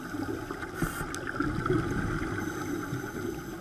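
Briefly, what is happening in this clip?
Underwater sound picked up inside a camera's waterproof housing: a steady, muffled rumble of water.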